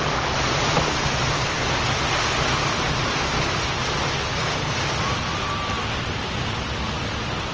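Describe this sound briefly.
Rushing, churning water of a motor fishing boat's wake streaming past the hull while the boat is under way, with a steady low drone underneath.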